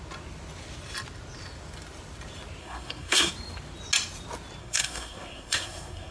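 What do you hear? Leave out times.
Bamboo-handled hoe's metal blade striking and chopping into dry, grassy ground: a series of sharp strikes.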